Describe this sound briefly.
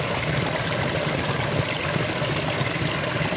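Small waterfall pouring over boulders into a shallow pool: a steady rush and splash of falling water.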